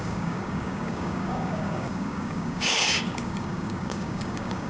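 Low steady room hum with a few faint clicks from typing at the computer, and one short loud breath noise close to the microphone about two and a half seconds in.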